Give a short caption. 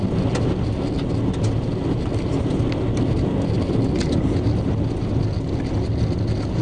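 Road noise heard inside a vehicle driving on a dirt road: a steady low rumble of tyres and engine.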